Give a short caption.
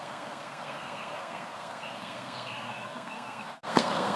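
Small birds giving short, high chirps several times over steady background noise.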